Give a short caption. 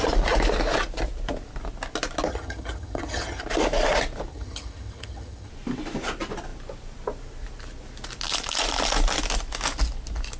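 Foil wrappers of 2016 Panini Select Football card packs crinkling as they are handled.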